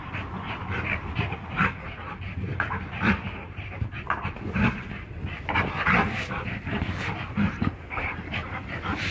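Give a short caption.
Dogs, an American Staffordshire terrier and a French bulldog, panting fast and hard as they play, with a few louder short sounds scattered through.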